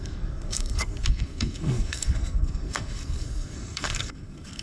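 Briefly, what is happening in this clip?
Thin split wooden kindling sticks knocking and clattering together as they are gathered into a bundle, with sharp wooden clicks and the rustle of gloved hands.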